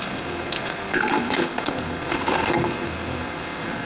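Light clicks and clatters of hard plastic toys being rummaged in a plastic bucket, in two short clusters about a second in and again near the end, the sharpest click around the middle, over a steady background hiss.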